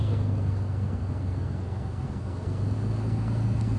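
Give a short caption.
Vehicle engine running at road speed on a wet road, its low drone shifting in pitch as the throttle changes.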